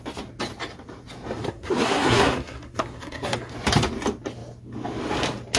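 Handling noise from a plastic inkjet printer being tilted and shifted on a bench while cords are worked into the sockets on its back: scattered clicks and knocks, with a short rustle about one and a half seconds in.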